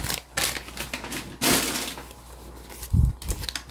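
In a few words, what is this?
card pack wrapper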